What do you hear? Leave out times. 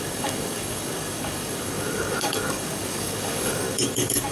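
Light clicks and ticks of a hobby knife's metal blade working against a LEGO pneumatic switch's plastic body as stopper pieces are shaved off.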